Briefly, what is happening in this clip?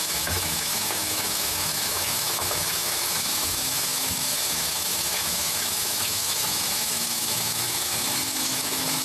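Steady, loud sizzling hiss of food cooking on a hot electric grill and in a pan, with a few faint spoon clicks.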